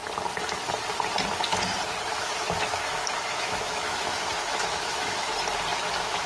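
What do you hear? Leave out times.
Pieces of pişi dough frying in hot oil in a shallow pan: a steady sizzle with many small crackles and pops.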